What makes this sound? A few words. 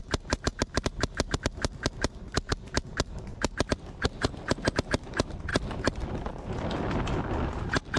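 paintball marker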